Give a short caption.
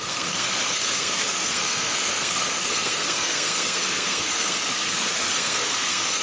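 Steady rushing of falling water.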